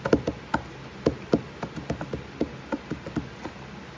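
Clear plastic fork tapping and clicking against the inside of a Maruchan Fire Bowl ramen cup while the noodles are stirred: a quick, irregular series of about fifteen light taps.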